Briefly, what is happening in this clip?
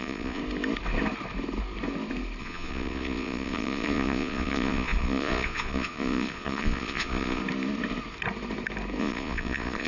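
Yamaha dirt bike engine revving up and down as it is ridden hard through the trail, with frequent sharp knocks and clatter from the bike over rough ground.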